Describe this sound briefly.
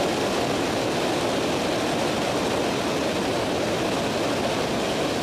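Skyranger microlight's engine and propeller running steadily in flight, heard from on board as a loud, even rush of noise.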